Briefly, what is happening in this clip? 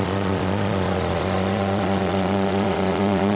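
Rotax 912S flat-four engine and propeller of a Titan Tornado light aircraft running steadily in flight, heard from inside the cabin as a constant drone.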